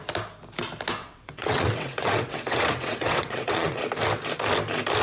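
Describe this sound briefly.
Manual vegetable chopper being worked over and over, its spinning blades chopping vegetables with quick rasping strokes.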